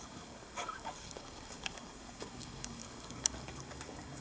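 Cat grooming itself, licking its fur and paw: faint, scattered wet licking clicks, a little cluster about a second in and the sharpest one about three and a half seconds in.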